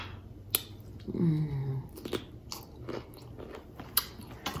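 Crunchy bites and chewing of raw cucumber slices coated in seafood-boil sauce, close to the microphone: about half a dozen sharp crunches, with a short hummed "mm" about one and a half seconds in.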